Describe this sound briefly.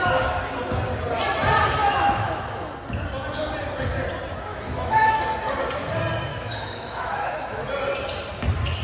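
Basketball bouncing on a hardwood gym court during play, with spectators' voices and shouts throughout, echoing in a large hall.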